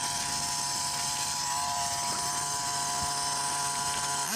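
Kyosho RC monster truck's small engine running at a steady high pitch, then revving up with a wavering rise near the end.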